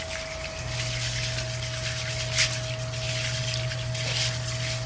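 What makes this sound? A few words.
pouring rice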